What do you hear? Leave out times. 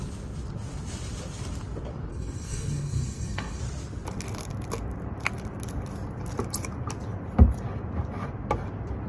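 Scattered light clicks and taps at an office desk over quiet room tone.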